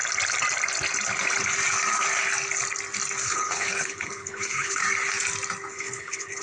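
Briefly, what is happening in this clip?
Potato cubes in a thick tomato-onion gravy bubbling and sizzling in a pot as a spoon stirs them, with a steady low hum underneath.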